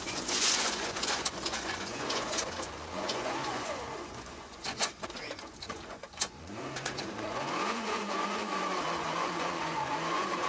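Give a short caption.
Mitsubishi Lancer Evo VII rally car's turbocharged four-cylinder engine heard from inside the cabin, rising and falling in pitch as it accelerates and shifts.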